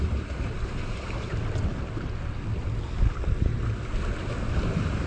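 Wind buffeting the microphone, with waves washing against a small boat's hull on a choppy sea: a steady rush with an uneven low rumble.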